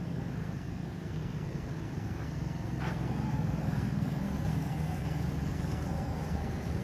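Low, steady drone of a running motor-vehicle engine, with one short click a little under halfway through.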